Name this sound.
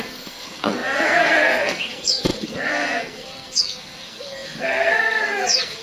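goat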